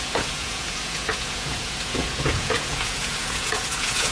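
Butter and minced garlic sizzling in a frying pan, with a few light spatula taps as cooked short-grain rice is tipped in from a pot.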